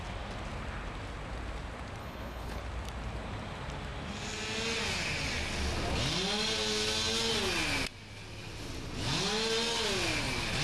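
Gas chainsaw revving three times, each rev climbing to a high steady pitch for a second or two and then winding back down, as it cuts storm-downed tree limbs. A sharp click midway, with the sound cutting out briefly; low steady outdoor rumble before the first rev.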